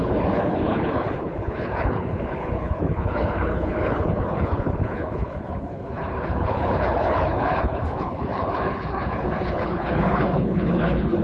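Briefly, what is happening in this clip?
Fixed-wing aircraft flying past overhead, its engine noise swelling and fading with sweeping shifts in pitch.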